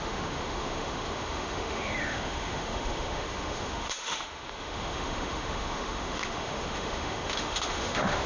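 An air rifle fires once, a sharp crack a little under four seconds in, shooting a dart at a fish. A few small clicks and a short scrape of handling follow near the end, over a steady low background noise.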